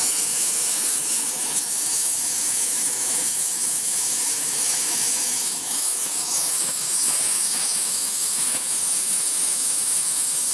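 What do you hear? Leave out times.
Hand-held gas flame torch hissing steadily while it heats the edge of a steel cane-sugar shredder hammer for brazing with a flexible hardfacing cord.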